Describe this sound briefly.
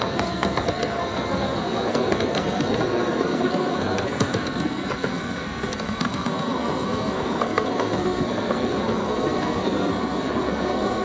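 Ride-on miniature railway train rolling along its track, wheels clicking over the rail joints.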